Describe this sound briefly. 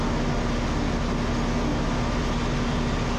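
Sawmill machinery running: a steady, loud mechanical din with a constant low hum underneath.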